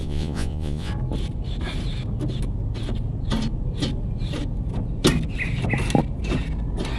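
Light metallic clicks and scrapes of a Toyota Vios front brake caliper being handled and shifted over the brake disc, with two sharper clinks about five and six seconds in.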